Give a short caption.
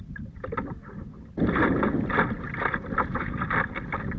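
Hobie Compass Duo pedal kayak under way at sea, with water rushing and splashing along the hull and wind on the microphone.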